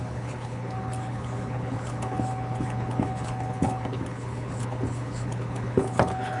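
Felt-tip marker writing on flip-chart paper: short scratchy strokes over a steady low hum of the room.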